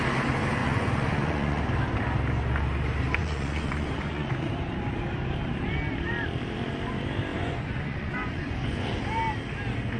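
Steady engine hum and road noise from a moving vehicle, heavier in the first half. Short shouts and calls from people rise over it now and then in the second half.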